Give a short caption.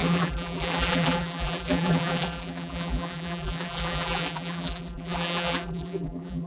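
Plastic wrapping around a light fixture crinkling and rustling as it is handled and lifted out of a cardboard box with a foam insert.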